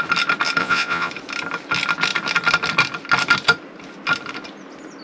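Ratchet clicking rapidly in short runs as screws are driven down evenly into the engine casing, stopping about a second and a half before the end.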